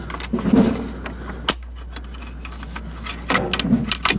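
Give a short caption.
Irregular light clicks and taps of metal and plastic as a BMW E39 hood latch and its release cable are handled and fitted together, with a few sharper clicks.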